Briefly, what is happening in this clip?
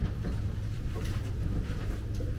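Steady low rumble of a cable car cabin in motion, heard from inside the cabin, with a few faint clicks.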